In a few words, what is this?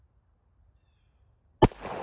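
pistol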